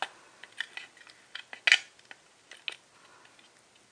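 Wooden-block rubber stamps clicking and knocking against their small metal tin as they are lifted out and set back in: a scatter of light taps, the loudest about two seconds in, dying away in the last second.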